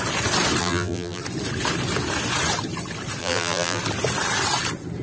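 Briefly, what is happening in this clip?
Lumps of wet mud and gritty dirt squeezed and crumbled by hand into a tub of water.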